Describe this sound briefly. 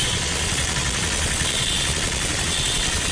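Motorcycle engine and wind noise while riding in traffic, loud and low.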